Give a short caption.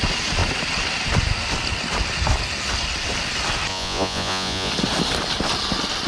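Dry leaf litter crackling and crunching under a Traxxas TRX-4 RC truck's tyres as it drives over it: many small irregular crunches over a steady hiss.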